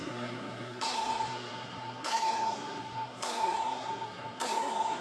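Sledgehammer striking a steel fixture four times, a little over a second apart. Each blow leaves a ringing metallic tone over a steady low hum.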